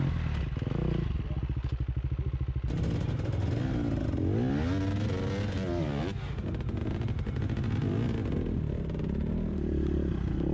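Enduro dirt bike engines: at first a fast, even beat at low revs, which cuts off sharply about three seconds in, then revving up and down in quick rising and falling sweeps, then running more steadily.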